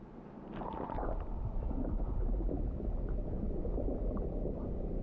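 Water sloshing and gurgling, rising in about half a second in after a quieter moment, with scattered small splashes.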